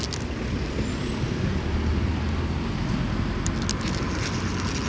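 Steady low outdoor rumble, with a few faint clicks about three and a half seconds in.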